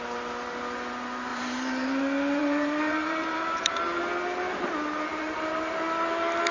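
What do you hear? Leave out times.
Diesel-hauled double-deck regional train approaching; its engine note rises slowly in pitch and grows louder as it nears.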